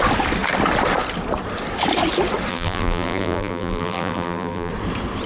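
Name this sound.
water splashing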